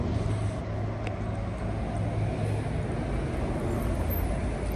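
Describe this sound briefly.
City bus pulling in to a stop, its engine rumbling over street traffic noise and growing louder as it comes close.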